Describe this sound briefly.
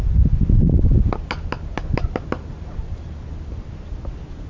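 Hammer tapping small timber dividers into slots cut inside a hollowed larch trunk nest box.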